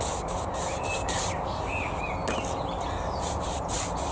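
Paintbrush swishing wood stain onto the wooden pickets of a fence in quick, irregular strokes. There are faint short high chirps, and a single sharp click about two and a half seconds in.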